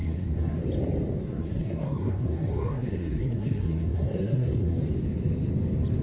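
Outdoor forest ambience: a steady low rumble with a high buzz pulsing roughly once a second, and two short rising animal calls about two and three seconds in.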